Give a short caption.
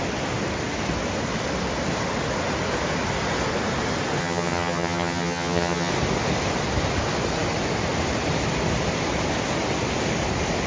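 Whitewater rapids of a mountain river rushing over granite rocks.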